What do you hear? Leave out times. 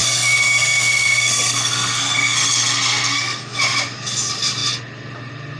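A bandsaw runs with a steady hum.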